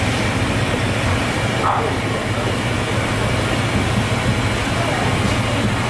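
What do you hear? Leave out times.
Steady, loud drone of tofu-kitchen equipment with a low hum underneath, unchanging throughout.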